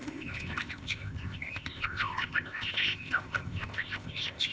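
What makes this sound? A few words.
chickens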